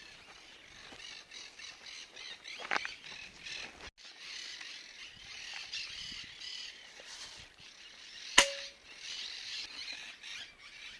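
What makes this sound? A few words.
air rifle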